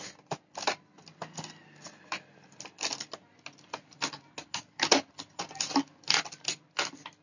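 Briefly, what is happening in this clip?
Scissors snipping through a clear plastic blister pack.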